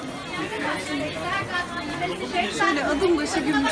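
Speech with chatter: several people talking at once.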